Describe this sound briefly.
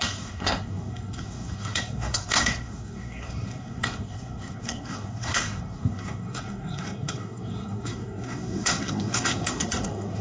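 Irregular metallic clicks and clinks of hand tools against motorcycle exhaust hardware as a bolt on the exhaust is loosely done up.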